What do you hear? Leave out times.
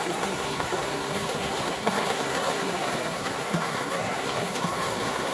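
Fast, shallow mountain stream rushing and splashing over rocks, a steady, even wash of water noise.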